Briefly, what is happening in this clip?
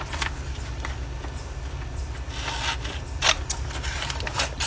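Glossy magazine pages being turned and handled: a few short, crisp paper rustles and swishes.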